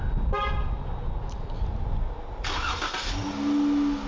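Dodge Charger's horn giving one short chirp, the car answering a key fob press, over a loud low rumble. About two and a half seconds in comes a short hiss, then a steady low hum.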